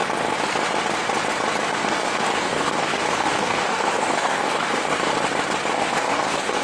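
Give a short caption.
Antique motorcycle engines running, with a close, fast, even firing pulse from a vintage V-twin.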